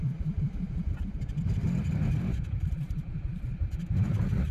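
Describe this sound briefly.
Four-wheeler's 750 cc V-twin engine running loud and steady at an even speed, close to the microphone.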